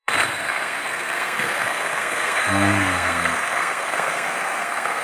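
Steady night chorus of crickets and other tropical forest insects, an even hiss with thin high tones running through it. It drops out for an instant just after the start, and a brief low hum comes in about two and a half seconds in.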